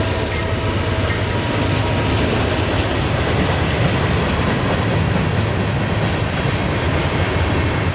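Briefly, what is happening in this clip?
Norfolk Southern diesel freight locomotive passing close by with its engine running.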